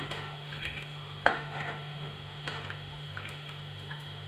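Steel ladle stirring hot milk in a pan: soft liquid swishing with light taps and scrapes of the ladle against the pan, the sharpest about one and a half seconds in, over a steady low hum.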